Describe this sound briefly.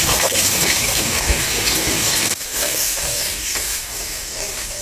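Coconut milk poured into frying spice paste in an aluminium karahi.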